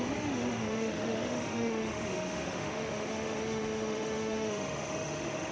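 Steady machinery noise inside a factory building, with a droning hum that wavers and steps in pitch.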